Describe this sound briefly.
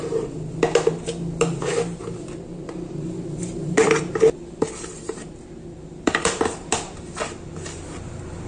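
Irregular knocks and clinks against an aluminium tube cake pan as thick cake batter is poured in from a blender jar and worked with a spatula.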